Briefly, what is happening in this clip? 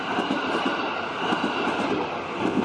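Ex-JR East 205-series electric commuter train passing close by at speed.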